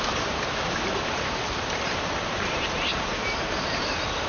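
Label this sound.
bird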